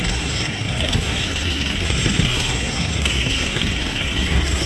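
Steady low outdoor rumble with no distinct event standing out.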